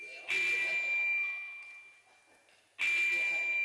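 Two loud vocal bursts into a handheld stage microphone, about half a second in and at three seconds, each carrying a steady high ring of PA feedback that fades over about a second and a half.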